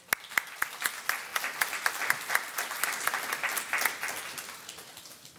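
Audience applauding: a few separate claps at first, quickly filling out into steady clapping, then thinning and dying away near the end.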